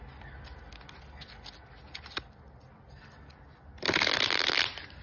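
A gold-edged tarot deck being shuffled by hand: faint scattered card clicks and rubs, then about four seconds in a loud, rapid flutter of cards lasting under a second as the two halves are riffled together.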